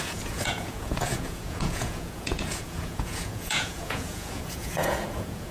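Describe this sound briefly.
Bottom of a drinking glass pressing buttery biscuit crumbs flat into a metal cake tin. Soft crunching and rubbing is broken by a handful of light knocks.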